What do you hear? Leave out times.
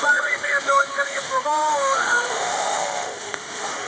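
Several demolition derby cars' engines running and revving together in the arena, a steady loud din, with voices heard over it in short spells.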